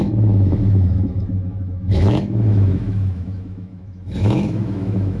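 Chevrolet Silverado 400SS's 5.7-litre V8 breathing through a Flowmaster Series 40 muffler, idling steadily and revved in three short throttle blips about two seconds apart.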